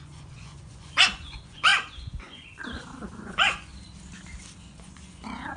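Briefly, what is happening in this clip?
Small terrier barking.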